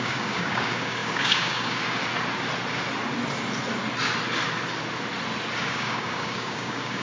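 Steady background hiss and room noise in a pause between a man's spoken phrases, with two faint brief soft sounds about one and a half and four and a half seconds in.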